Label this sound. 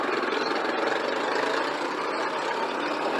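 vehicle engine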